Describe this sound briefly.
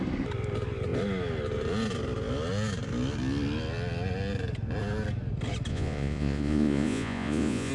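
Dirt bike engine being ridden hard, its revs rising and falling again and again with throttle and gear changes.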